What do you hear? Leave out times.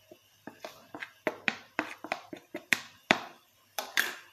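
Spoon scraping and tapping against a plastic bowl as powder is knocked out of it into a small bowl.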